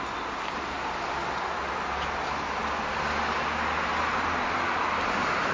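Steady outdoor background noise: an even rushing sound with a low rumble that slowly grows louder, and a few faint clicks.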